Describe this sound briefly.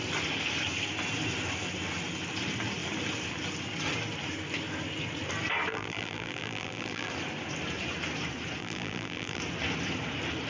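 Onions and green chillies sizzling in hot oil in an iron frying pan.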